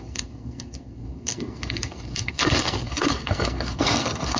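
A plastic bag crinkling as it is handled and opened, with the rough tumbling stones inside clinking against each other. It starts with a few small clicks, then gets busier and louder from about halfway through.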